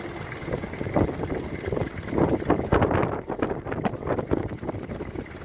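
Wind buffeting the microphone over choppy sea water, with irregular splashing and lapping that grows stronger about halfway through.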